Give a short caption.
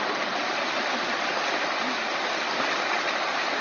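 Small stream running over rocks: a steady, even rush of water with a few faint ticks.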